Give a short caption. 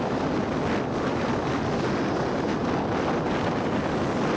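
Steady wind rush on the microphone over road and traffic noise from a vehicle moving along a highway.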